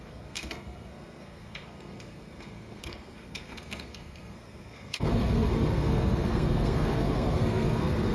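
A few faint, sharp clicks over a quiet background. About four and a half seconds in there is a sudden cut to the steady engine and road noise of a moving bus, heard from inside the bus.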